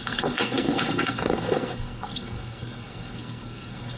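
Small clicks and knocks of handling as a plastic lighter with a copper-wire tip is picked up and laid down on a plywood workbench, several in the first two seconds, the loudest a knock about one and a half seconds in.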